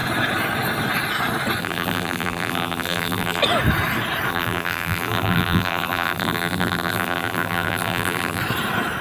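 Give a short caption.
Gas roofing torch running steadily with a continuous flame noise as it melts the edge of a torch-on bitumen membrane so the seam bonds, with a few short knocks of the metal trowel.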